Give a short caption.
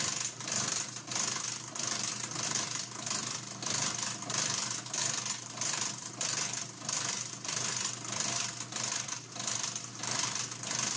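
Atlas horizontal milling machine running, its disc cutter taking the final 0.025 in pass through the slot in a stainless steel piston valve. A steady machine hum and high cutting hiss.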